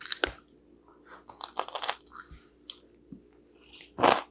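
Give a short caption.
Close-up crunchy chewing of fresh napa cabbage kimchi (baechu geotjeori).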